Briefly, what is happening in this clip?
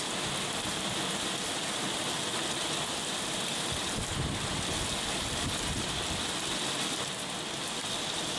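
Very heavy rain falling steadily: a dense, even hiss of a downpour.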